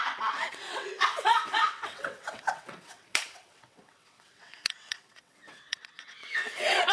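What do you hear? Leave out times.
A group of people laughing and snickering.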